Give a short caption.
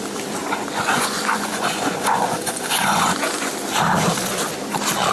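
Two Briards play-wrestling in snow.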